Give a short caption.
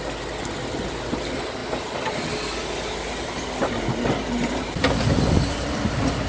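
Doosan DX140W wheeled excavator's diesel engine running under load while the bucket digs soil and stones, with hydraulic working noise.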